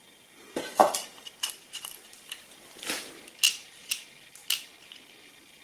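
Softwood timber blocks knocked and set down on a wooden board, with light metallic clinks as a steel washer and nut go into a drilled hole: a string of separate knocks and clicks, loudest about a second in and again about three and a half seconds in.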